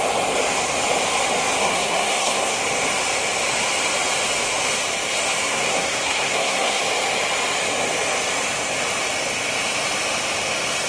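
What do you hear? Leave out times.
Dyson Supersonic hair dryer blowing steadily through its flat concentrator nozzle, heating stickers to activate their adhesive.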